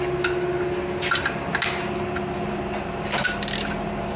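A few light metal clicks and taps as a special camshaft tool is fitted to the camshafts in an open BMW S1000RR cylinder head, over a steady background hum.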